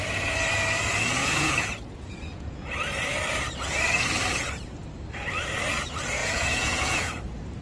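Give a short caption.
Brushed Traxxas Titan 550 motor and drivetrain of an RC crawler whining in repeated throttle bursts. The pitch rises in each burst and drops away briefly between them.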